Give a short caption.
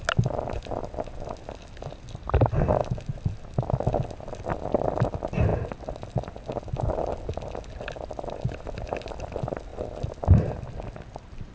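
Muffled underwater water noise heard through a submerged camera's housing: water swirling in uneven swells, with scattered knocks and thumps from handling.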